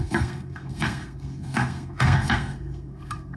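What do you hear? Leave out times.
Browne pasta machine's table clamp being screwed onto the counter.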